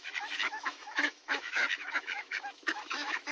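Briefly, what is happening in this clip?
A flock of mallard ducks quacking, many short calls overlapping in quick succession.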